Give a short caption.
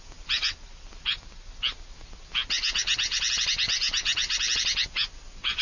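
Sooty-headed bulbuls calling in a dense, busy chorus of chirps and squawks, a bird-lure recording.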